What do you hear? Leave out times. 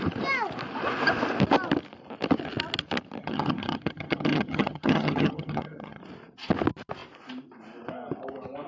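Children's voices talking, too fast or muffled to make out.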